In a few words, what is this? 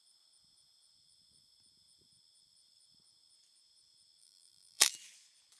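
gunshot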